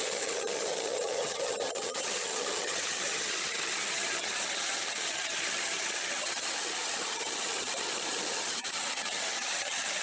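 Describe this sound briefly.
Steady hiss of a pressure-washer jet spraying water onto a car radiator, rinsing off snow foam.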